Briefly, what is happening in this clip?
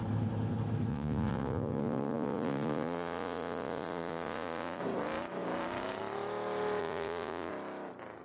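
Chevrolet Silverado pickup's engine revving and accelerating as it drives around, the pitch rising and falling several times.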